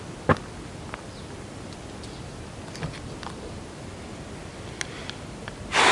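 A short, loud breath through the nose close to the microphone, about five and a half seconds in, fading over under a second. Before it, faint background with scattered small clicks and ticks.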